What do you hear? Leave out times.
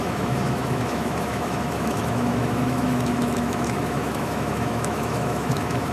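Puppy chewing raw chicken: scattered wet smacking and a few sharp crunches.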